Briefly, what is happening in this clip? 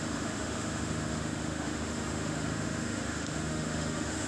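An engine idling steadily, a low even hum, with a few faint sharp clicks over it.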